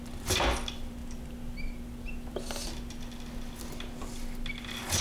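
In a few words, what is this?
lizard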